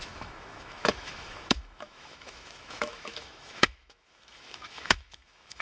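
Pine wood being broken up by hand: a handful of sharp wooden cracks and knocks at uneven intervals.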